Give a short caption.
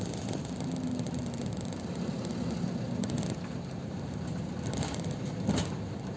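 City bus running through town, heard from inside the cabin: a steady low engine and road rumble.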